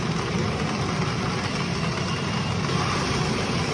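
Steady, loud din of a pachinko parlour: many machines running and steel balls clattering, with no single sound standing out.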